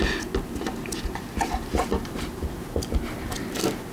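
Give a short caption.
Hands working a self-adhesive strip: irregular rustles, light taps and clicks as the tape is pulled out and pressed down.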